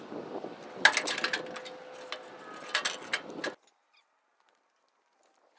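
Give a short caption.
Sheet-steel patch pieces on a 1948 Willys truck cab being handled and fitted by hand, clanking and scraping metal on metal.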